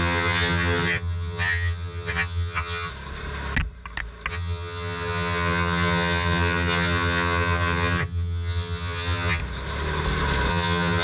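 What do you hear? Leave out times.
Skid steer loader's diesel engine running steadily, heard from inside the cab.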